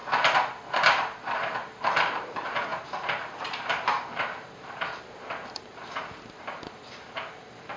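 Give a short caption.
A ball rolling round the plastic channel of a Catit Senses Speed Circuit cat toy track. It makes a rhythmic rolling rumble that swells each time the ball rounds the track, coming faster and fading as the ball slows.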